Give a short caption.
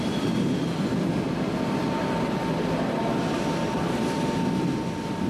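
Trenitalia Intercity Notte train running along the rails: a steady rumble of wheels and carriage.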